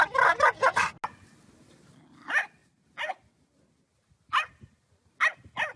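A black dog making a weird, rapid, choppy vocal noise with its mouth open, stopping about a second in. Five brief, separate sounds follow, spread out over the rest.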